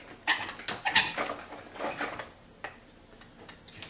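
Homemade wooden bar clamp squeaking in short strokes as its eye-bolt screw is turned to tighten the jaws. There are about half a dozen squeaks in the first two and a half seconds, then only faint ones.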